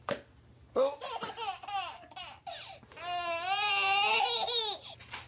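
Baby laughing in short bursts, then a longer drawn-out laugh from about three seconds in to nearly five. A single sharp click comes just after the start.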